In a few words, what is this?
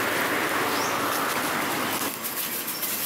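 animal call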